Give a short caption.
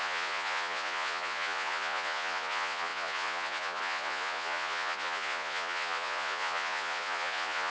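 Steady rush of airflow and engine noise from a small open-cockpit propeller plane in flight, picked up by a camera mounted on the outside of the aircraft. It is an even, unbroken hiss that neither rises nor falls.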